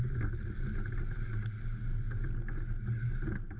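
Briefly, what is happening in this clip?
Off-road 4x4's engine running steadily as the vehicle drives over rough, bumpy ground, with frequent short knocks and rattles from the body and suspension.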